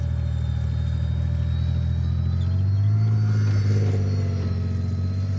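Challenger 2 main battle tank driving past, its Perkins CV12 V12 diesel engine giving a deep, steady drone with a thin high whine above it. It swells loudest about two and a half to three and a half seconds in as the tank passes closest, then eases slightly.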